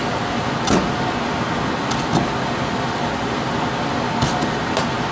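Chef's knife cutting a carrot on a plastic cutting board: a few scattered sharp knocks of the blade hitting the board, the loudest about a second in, over a steady background hum.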